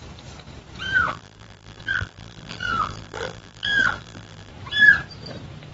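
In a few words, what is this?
kitten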